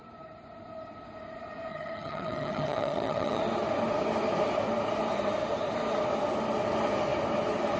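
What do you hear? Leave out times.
JR East E233-0 series electric train running through the station at speed without stopping.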